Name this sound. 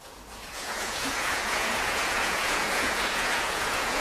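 applause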